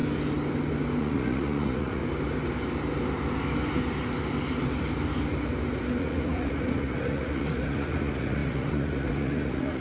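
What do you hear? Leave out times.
Indian Railways passenger train of LHB coaches rolling past the platform, a steady rumble of wheels on rail.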